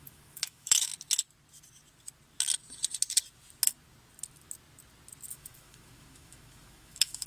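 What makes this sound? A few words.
plastic bag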